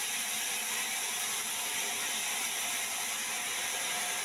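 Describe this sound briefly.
Sawmill band saw running steadily: a loud, even, high-pitched whirring hiss from the blade and machinery that does not change.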